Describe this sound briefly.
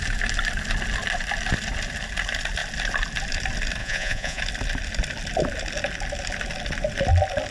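Underwater ambience picked up by a GoPro on a pole during a freedive: a steady hiss laced with a constant fine crackle of tiny clicks.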